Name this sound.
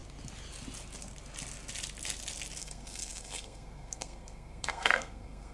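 paper crinkling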